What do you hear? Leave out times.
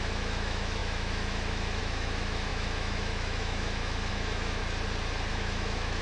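An engine idling steadily, a constant low hum with fixed low tones.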